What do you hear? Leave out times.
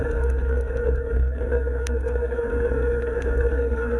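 Mountain bike ridden on a forest trail, heard from a camera on the bike or rider: a steady running hum over a low rumble, with frequent small clicks and rattles.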